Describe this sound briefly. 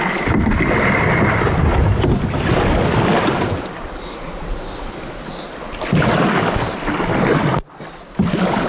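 Paddle strokes and water splashing around an open canoe moving through shallow riffles, with irregular knocks and scrapes of the hull and paddle on a low, rocky river bottom.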